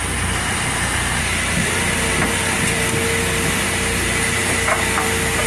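Steady machinery drone with a low hum, holding an even level, joined about two seconds in by a steady hum tone; a couple of faint clicks come near the end.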